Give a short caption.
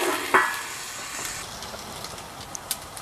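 Water sizzling and hissing into steam in a hot cast iron wok with broccoli.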